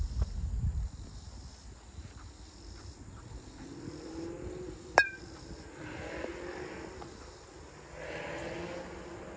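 A baseball smacking into a leather glove close by, one sharp pop about five seconds in, over wind rumble at the start and crickets chirping in the background.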